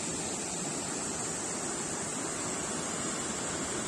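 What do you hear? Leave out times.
Waterfall cascading over a rock ledge into a pool: a steady, even rush of falling water.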